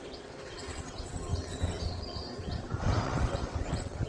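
Small birds chirping repeatedly, short high notes over low rumbling, with a brief rustle about three seconds in.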